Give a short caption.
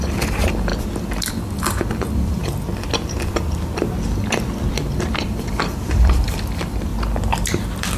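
Close-up eating: bites into a folded, pizza-like baked roll and steady chewing.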